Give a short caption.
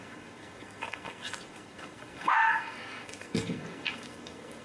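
A knife slicing open a pickerel's belly on a plastic cutting board, with faint crunching and scraping of the blade through skin and flesh.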